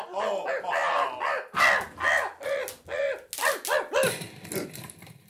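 A person's voice making rapid, high, wordless cries, several short outbursts a second, in a comic puppet scuffle; they trail off near the end.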